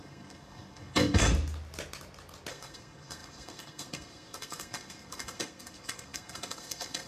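Typing on a laptop keyboard: quick, irregular key clicks, busiest in the second half. A single loud thump about a second in is the loudest sound.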